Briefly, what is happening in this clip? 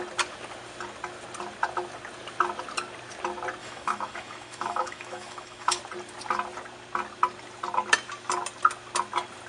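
Flathead screwdriver backing out the screws of a pool pump motor's rear electrical cover: a long run of irregular small metal clicks and scrapes, over a steady low hum.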